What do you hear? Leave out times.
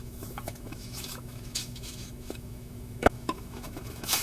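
Hands handling spiral-bound notebooks and slips of paper.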